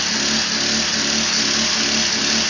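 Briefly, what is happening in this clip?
Small gas-engine pressure washer running steadily.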